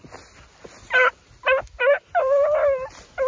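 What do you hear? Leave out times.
Young beagles baying as they work a rabbit's scent through tall grass: a run of short chop barks mixed with a few longer drawn-out bawls.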